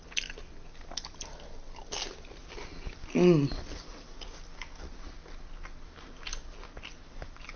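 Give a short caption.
Close-miked chewing and eating: many small crunches, clicks and wet mouth smacks.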